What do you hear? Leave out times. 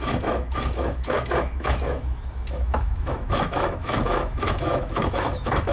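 Spring pole lathe turning wood: a hand-held turning tool cutting a spindle that spins back and forth with each treadle stroke, giving a quick, regular rhythm of scraping cuts.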